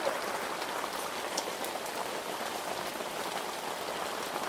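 Steady rain falling, a continuous even patter.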